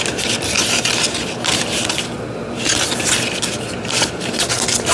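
Trading cards being handled in the hand, one slid from the front of the stack to the back, with faint papery swishes and sharp little clicks at irregular intervals.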